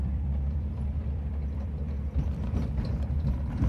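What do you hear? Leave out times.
Car engine and road noise heard from inside the cabin while driving: a steady low drone.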